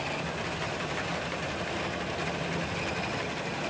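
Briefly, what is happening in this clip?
Vintage combine harvester at work cutting and threshing wheat: the engine and threshing machinery run loud and even, with a steady high whine over a low hum.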